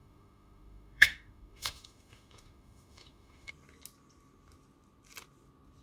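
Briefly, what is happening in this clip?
Soft plastic piping bag being squeezed, pushing thick slime out through its tip into a bowl of slime: a scattering of short crinkles and sticky wet clicks.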